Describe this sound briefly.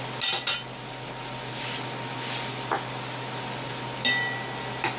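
Scattered clinks and knocks of a small ceramic bowl of crushed ice being handled and set down on a wooden cutting board, with a kitchen knife tapping the board.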